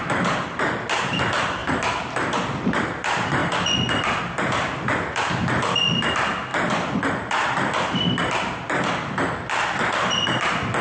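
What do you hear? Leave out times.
Celluloid-type table tennis ball in a fast continuous rally, cracking off rubber paddles and bouncing on the table in a quick, steady stream of sharp clicks.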